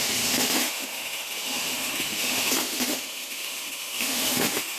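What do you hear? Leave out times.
Small electric motors of Hexbug BattleBots toy robots whining steadily as they drive, with frequent plastic knocks and clatters as the robots ram each other and the arena walls.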